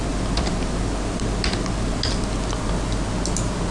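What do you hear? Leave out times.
Computer keyboard keys tapped singly and in short runs as a number is typed in.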